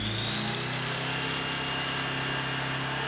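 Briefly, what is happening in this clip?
Rotax 914 turbocharged flat-four aircraft engine running steadily on a dynamometer test stand.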